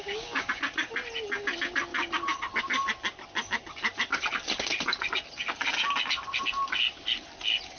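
Ducks quacking in quick, continuous runs of short calls.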